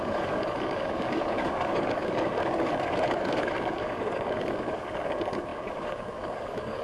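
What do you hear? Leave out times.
Electric motor and propeller of a Fun Cub RC plane heard from its onboard camera: a loud whine that swings up and down in pitch again and again as the throttle is worked, with rushing air underneath.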